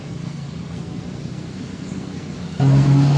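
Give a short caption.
Low, steady background traffic hum.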